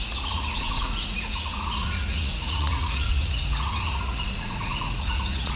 桃米巷, Puli Township - Birdsong
Birdsong, Chicken sounds
Nantou County, Puli Township, 桃米巷11號